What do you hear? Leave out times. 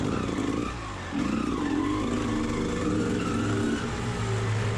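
1999 Honda CR250R's two-stroke single-cylinder engine as the dirt bike is ridden over rough single track.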